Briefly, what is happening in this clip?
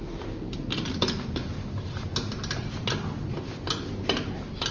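A string of irregular light clicks and clinks of small metal tools and parts being handled, a few of them sharper than the rest.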